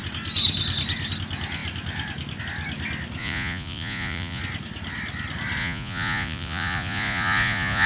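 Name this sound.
crow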